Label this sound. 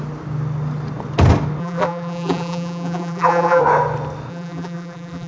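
dog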